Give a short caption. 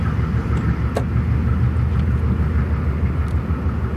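Santa Fe diesel-electric locomotive running light, its engine a steady low rumble that eases off slightly as it pulls away.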